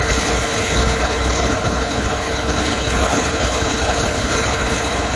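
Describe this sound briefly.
Concrete pump truck's engine running steadily with a constant whine and deep rumble as concrete is pumped through the boom.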